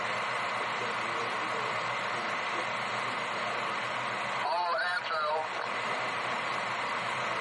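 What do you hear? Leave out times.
Cat 938H wheel loader's diesel engine running steadily.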